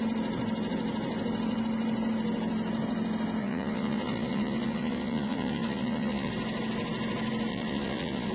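Small engine-driven soybean hull-separating (dehulling) machine running steadily under load, with a constant low hum as the split beans pass through.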